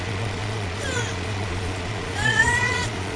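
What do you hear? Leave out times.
A baby's high-pitched squeals.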